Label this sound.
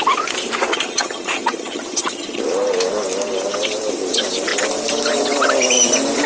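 fly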